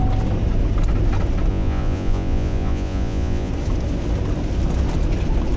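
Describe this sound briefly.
A 4x4 van driving on a snow-covered road, heard from inside the cab: a steady low engine and road rumble with occasional light clicks.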